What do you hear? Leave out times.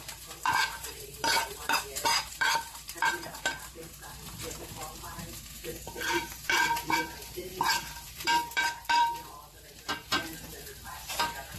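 A spoon scraping and clinking against a clay bowl in irregular strokes, some clinks ringing briefly, as fried mushrooms and nuts are spooned out of it.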